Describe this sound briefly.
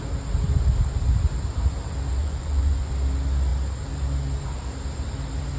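Steady high-pitched insect drone from the summer woods, over a low rumble that swells and eases.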